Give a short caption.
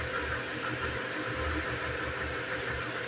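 Steady mechanical hum with a low, uneven rumble underneath.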